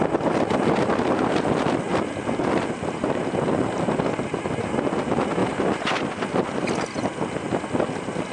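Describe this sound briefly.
Aluminium fishing boat running across the water on its 40 hp outboard, with wind rushing over the microphone and water hissing along the hull.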